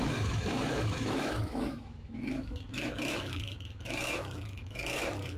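Honda CG125's single-cylinder four-stroke engine running and revved in several surges, with the tappets freshly set; it runs smoothly.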